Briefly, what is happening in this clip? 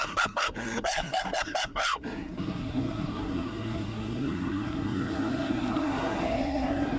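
Motorcycle engine running at steady freeway cruising speed, with wind and road noise, heard from on board the bike.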